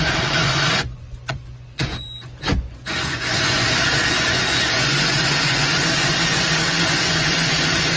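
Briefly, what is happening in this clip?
Cordless drill spinning a 2-inch hole saw through a fiberglass dash. It starts in a few short bursts.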